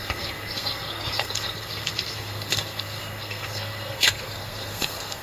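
Hand-tool strikes at a house-building site: about five sharp knocks roughly a second or so apart, chopping or hammering, the loudest about four seconds in.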